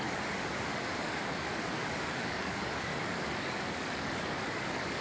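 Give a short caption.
Water rushing steadily through a limestone cave, an even, unbroken rush of flowing and falling water.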